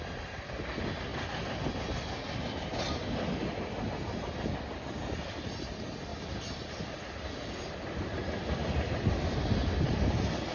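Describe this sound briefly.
Freight train tank cars rolling past.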